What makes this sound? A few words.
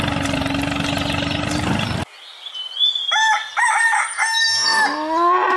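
toy tractor motor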